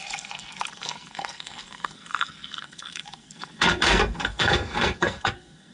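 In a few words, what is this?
pouring water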